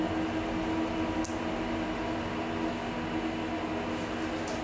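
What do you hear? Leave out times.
Berlin S-Bahn electric train in an underground station.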